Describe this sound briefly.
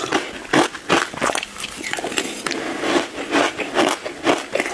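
A person crunching and chewing mouthfuls of shaved ice, picked up close by a clip-on microphone: a dense run of sharp, rapid crunches that keeps on steadily.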